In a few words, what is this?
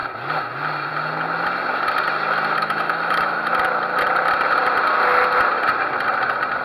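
race car engine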